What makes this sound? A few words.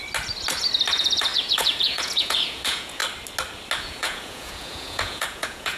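knife batoning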